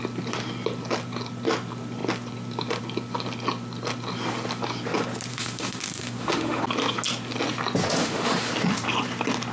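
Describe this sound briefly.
Close-up chewing of a mouthful of fried, breaded catfish: a steady run of small wet crunches and mouth clicks.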